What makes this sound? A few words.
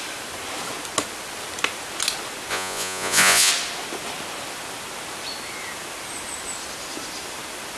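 air rifle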